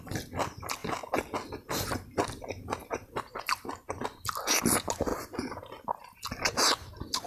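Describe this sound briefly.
A person chewing mouthfuls of rice with crispy fried grasshoppers, a run of short crunches and chewing noises close to the microphone.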